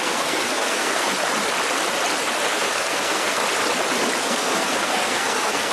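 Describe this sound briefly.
Shallow creek rushing over stones, a steady, even rush of water.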